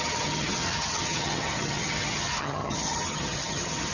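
Sapphire carpet-cleaning extraction wand hissing steadily as it sprays and sucks water back out of the carpet, with a faint steady whine under the hiss. About two and a half seconds in, the hiss briefly dips and there is a low knock.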